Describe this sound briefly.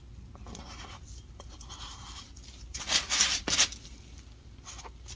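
Plastic body-filler spreader scraping filler across the edge of a pressed-steel toy truck part in a few short strokes.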